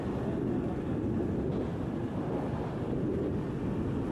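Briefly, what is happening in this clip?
Street sound from the camera: a vehicle's engine noise with indistinct voices.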